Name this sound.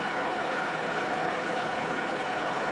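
metal lathe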